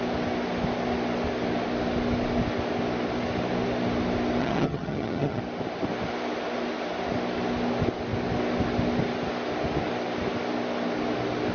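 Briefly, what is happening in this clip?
Large electric fan running steadily: a constant rush of air over a steady motor hum.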